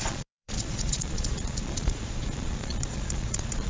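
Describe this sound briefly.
Pen writing on a notebook page: faint scratching with small ticks over a low steady hum.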